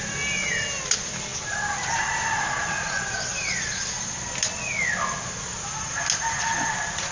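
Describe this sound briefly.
Sharp snaps, about eight of them spread over the stretch, as sweet potato shoots are picked by hand. Short falling bird calls run in the background.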